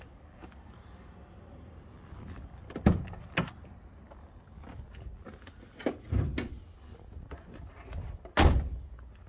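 A handful of short knocks and thumps, spaced irregularly, the loudest near the end, over a low rumble.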